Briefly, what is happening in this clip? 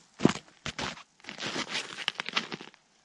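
Boots crunching on crusty snow in a few short runs of steps.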